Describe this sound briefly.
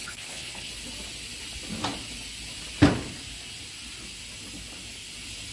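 Knocks from hand work on a mower deck during belt-guard removal.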